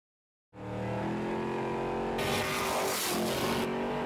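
A 2500-horsepower blown street car's engine running at a steady speed as the car drives, heard from inside the cabin; it comes in suddenly under a second in. A rush of noise rises over it for about a second and a half in the middle.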